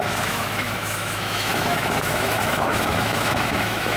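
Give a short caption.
Toyota Hilux pickup engine running at a low steady idle as the truck crawls down a rocky dirt track.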